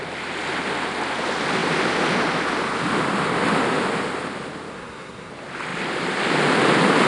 Ocean-waves-binaural-02
Ocean waves
OKM II binaural capsules
ZoomH5
Senheiser MKE600